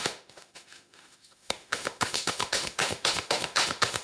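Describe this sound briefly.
A deck of oracle cards being shuffled by hand.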